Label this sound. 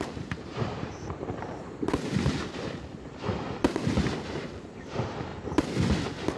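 firework cake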